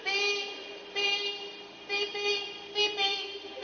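Car horn sounding in short repeated blasts, about one a second, the pattern of a triggered car alarm.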